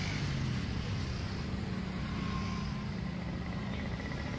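Street traffic: motor vehicle engines running steadily on the road.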